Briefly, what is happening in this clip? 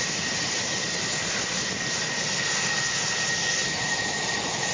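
F-16 fighter jet's engine running at idle: a steady rushing noise with a thin high whine.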